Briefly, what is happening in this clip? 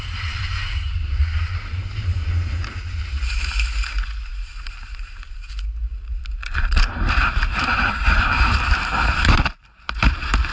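Wind buffeting a pole-mounted action camera's microphone, with a low rumble and the rough hiss of snow rushing and scraping past, as a snowboarder is carried through a sliding avalanche and its powder cloud.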